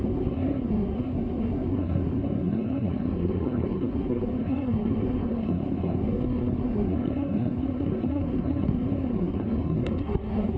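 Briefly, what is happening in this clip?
Victory High Ball's V-twin engine running steadily while the motorcycle cruises along a road.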